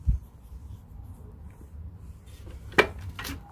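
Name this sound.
paper rustling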